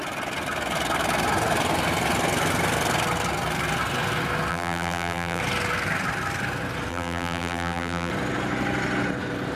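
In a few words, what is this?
train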